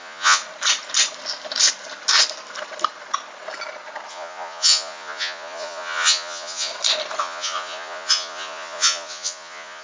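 Close-miked eating sounds of boiled shrimp being bitten, sucked and peeled by hand: irregular sharp clicks, crackles and wet mouth smacks, thinning out near the end.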